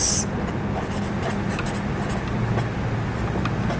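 Pen writing on paper: faint, short scratching strokes as letters are written, following the tail of a spoken word at the very start.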